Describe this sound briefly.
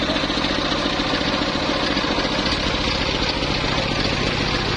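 Engine of a homemade circular-saw bench running steadily, driving the large saw blade.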